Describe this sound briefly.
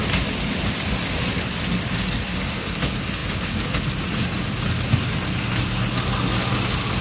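Model freight train cars rolling past on the track: a steady, faint hiss and rattle of small wheels on rail.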